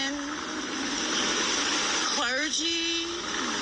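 A woman's slow, emotional speech, a few long drawn-out syllables with pauses between them, over a steady rushing background noise.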